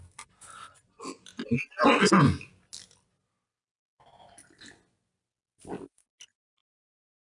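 A man clearing his throat with a short, throaty grunt about two seconds in, then taking sips from a travel mug and swallowing, with small mouth noises in between.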